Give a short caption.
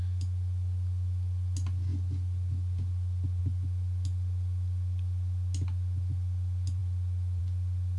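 Steady low electrical hum, with a few faint, short clicks scattered through it.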